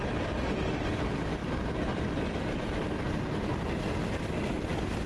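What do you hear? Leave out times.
Freight train's mixed cars (tank cars, boxcars, covered hoppers) rolling past: a steady rumble and rattle of steel wheels on the rails.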